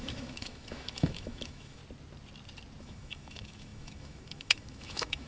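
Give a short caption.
Scattered light clicks and taps at irregular times over a faint steady low hum.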